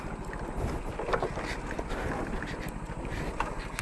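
Hero Splendor 100cc single-cylinder four-stroke motorcycle engine running slowly in low gear as the bike jolts and rattles over a rough, rocky off-road track. Wind buffets the microphone, and a couple of sharp knocks come near the end.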